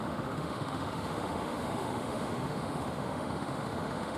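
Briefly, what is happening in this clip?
Outrigger fishing boat's engine running with a steady drone.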